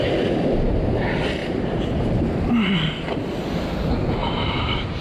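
Ocean swell surging and breaking into white water against a sandstone rock ledge, with wind buffeting the microphone.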